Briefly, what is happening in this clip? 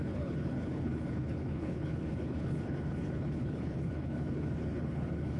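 Cabin noise of a Southwest Boeing 737 climbing after takeoff, heard from a window seat over the wing: steady engine and airflow noise with a thin steady whine above it.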